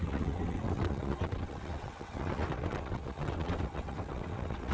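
Wind buffeting the microphone over a steady low rumble, with frequent brief gusts.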